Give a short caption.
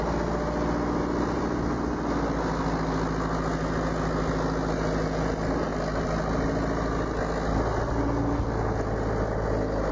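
1974 Hymac 570 excavator's diesel engine running steadily while the machine digs, its note stepping up and down as the hydraulics take and release load.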